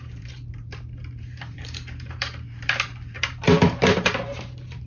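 Irregular rustles, taps and clicks of something being handled, with the loudest cluster about three to four seconds in, over a faint steady hum.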